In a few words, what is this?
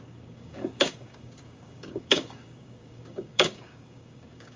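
nail gun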